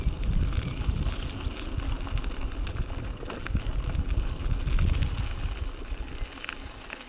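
Low rumble of wind buffeting the microphone with scattered faint ticks and rattles, dying down over the last couple of seconds.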